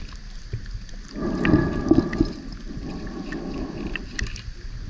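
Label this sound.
water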